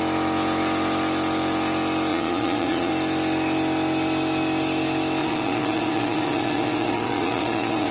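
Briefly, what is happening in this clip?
Air compressor running steadily with a constant mechanical hum, under the hiss of a gravity-feed paint spray gun spraying.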